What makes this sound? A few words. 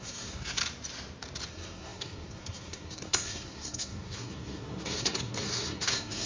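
scissors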